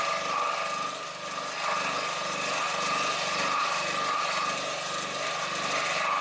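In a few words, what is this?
scroll saw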